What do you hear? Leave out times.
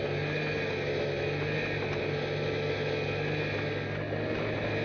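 Snowmobile engine running while being ridden, heard from the rider's helmet.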